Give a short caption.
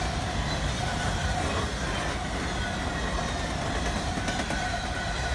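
A fast freight train of empty covered grain hopper cars rushing past.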